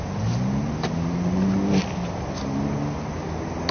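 Small electric quadcopter's motors and propellers spinning up: a low hum that rises in pitch, breaks off suddenly about two seconds in, then carries on steadier, over wind rumble on the microphone.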